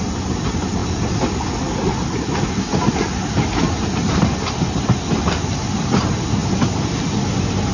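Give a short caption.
Steam-hauled passenger train behind an LMS Black 5 locomotive running along the line.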